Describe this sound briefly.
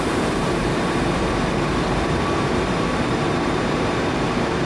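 Double-deck passenger train rolling slowly away over the station tracks.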